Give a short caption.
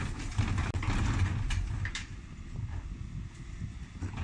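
Dennis Elite 6 bin lorry running, with its Terberg TA-DE bin lift raising and tipping two wheelie bins: scattered clanks and knocks of the bins on the lift.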